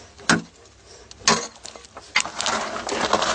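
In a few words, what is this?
digging tool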